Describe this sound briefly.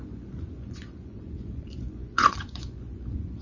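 Close-up mouth sounds of a person biting and chewing fried food, with many small crunches and wet clicks.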